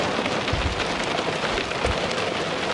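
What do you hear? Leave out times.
Heavy wintry precipitation pelting down.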